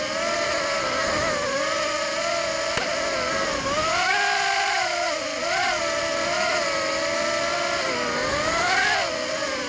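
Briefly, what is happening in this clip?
Lantian 130 FPV racing quadcopter's motors and propellers whining, the pitch rising and falling constantly with throttle changes. Heard through the drone's own onboard camera.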